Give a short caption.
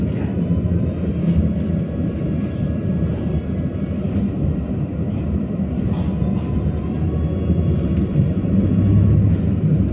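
BKM-60102 tram running along the track.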